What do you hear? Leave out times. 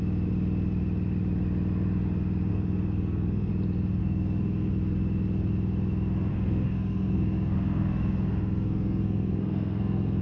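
Harley-Davidson V-Rod Muscle's liquid-cooled V-twin running through V&H Competition Series slip-on mufflers with the catalytic converters removed, holding a steady note under way.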